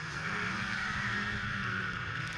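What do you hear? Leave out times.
Two-stroke engine of a 2002 Ski-Doo MX Z snowmobile running along a trail, its pitch rising and falling again and again as the throttle is opened and eased off, over a steady rush of wind and track noise.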